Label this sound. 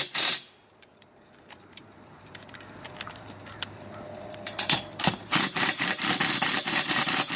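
impact driver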